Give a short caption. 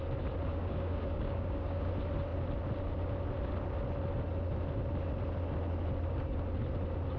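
Car engine running steadily on the move, a low drone mixed with road and wind noise.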